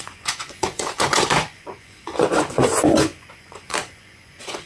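Small diecast model cars and their hard packaging being handled, making rapid clicks and rattles. There are two bursts of about a second each, the first beginning near a second in, followed by two single clicks later on.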